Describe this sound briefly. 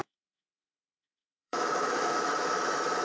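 A metal lathe runs as a brass part is turned with a hand-held blade against it.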